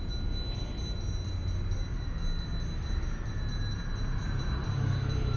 Wufu Rd., Luzhu Dist. - Altar and traffic sound
Altar and traffic sound, Dog sounds
Taoyuan City, Taiwan